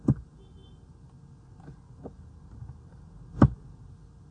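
Scattered clicks of a computer mouse and keyboard, a few faint ones between two sharp louder ones about three seconds apart, over a faint steady hum.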